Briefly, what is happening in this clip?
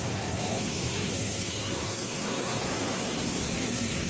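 Heavy rain pouring steadily onto a street, with cars and auto-rickshaws swishing past on the wet road.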